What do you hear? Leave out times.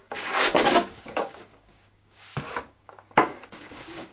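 Cardboard speaker box handled and opened by hand.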